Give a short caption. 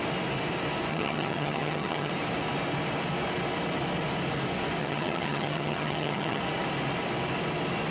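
Giddings & Lewis 84 CNC vertical turning lathe running with its large table spinning empty: a steady machine drone with several steady whining tones, unchanging throughout.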